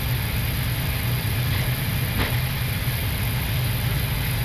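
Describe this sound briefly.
Flight-deck noise of an Airbus A321neo rolling out on the runway after landing, autobrake just disengaged: a steady low rumble of engines near idle and wheels on the runway under a hiss of airflow.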